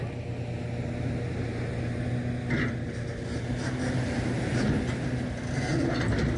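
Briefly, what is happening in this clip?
Construction machinery running steadily close by, a continuous low engine hum, over the wash of small waves on the beach, with a few short knocks.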